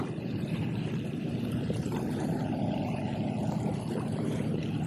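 Propeller engine of a high-wing single-engine light aircraft droning steadily as it approaches, growing a little louder in the first second.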